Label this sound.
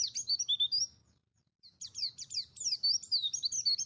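songbird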